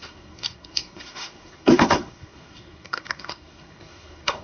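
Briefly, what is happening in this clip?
Hand tools and bicycle brake parts being handled while a hydraulic disc brake is fitted: scattered clicks, taps and light knocks.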